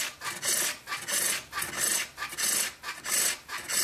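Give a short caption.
Hook tool cutting a wooden bowl turning on a foot-powered pole lathe.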